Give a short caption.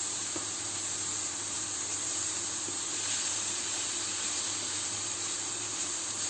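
Chicken breast pieces sizzling in a hot frying pan, a steady hiss, as they are turned with a wooden spatula, with a few faint taps of the spatula against the pan.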